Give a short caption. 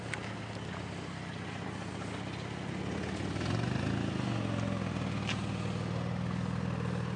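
Mercedes SL 350's V6 idling through a custom stainless race exhaust.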